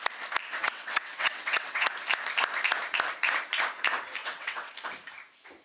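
Small audience applauding, with one person's claps close and loud at a steady pace of about three a second over the rest. The applause dies away about four and a half to five and a half seconds in.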